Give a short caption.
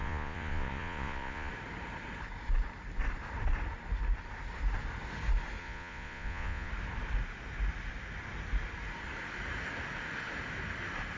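Sea surf washing and breaking against a rocky shoreline, swelling and easing.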